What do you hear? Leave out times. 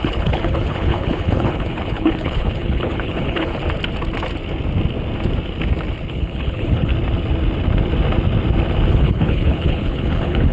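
Mountain bike rolling downhill on a dry, rocky dirt singletrack: a steady rumble of tyres on gravel and the bike rattling, with wind buffeting the camera microphone. A few sharp knocks from rocks and jolts stand out.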